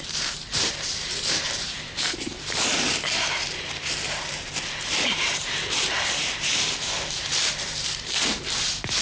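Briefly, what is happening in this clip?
Hands and knees crawling over a woven mat.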